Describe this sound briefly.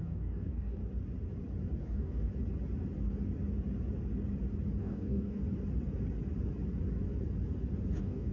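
Airbus A319 cabin noise on approach: a loud, steady low rumble of engines and rushing air.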